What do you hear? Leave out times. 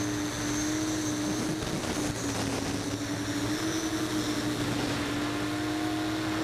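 5-inch FPV quadcopter's brushless motors and propellers whining, heard from the onboard camera with wind noise.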